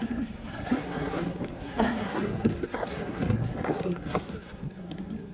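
Wind buffeting the microphone over water lapping and splashing against a kayak's hull, in irregular surges.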